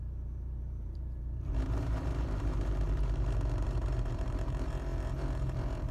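BMW 3 Series heater blower motor turned up to a higher fan speed a couple of seconds in, setting off a loud, rough, fluttering racket over a steady low hum. The noise is the sign of a faulty blower motor.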